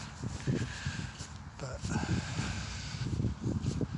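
Uneven low rumbling on a handheld phone's microphone during a slow barefoot walk on grass, with a faint, steady drone from a distant grass-cutting mower.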